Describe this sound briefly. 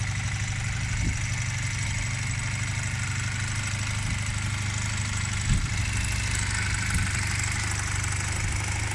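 1978 Honda CM185 Twin Star's small air-cooled parallel-twin four-stroke engine idling steadily in neutral.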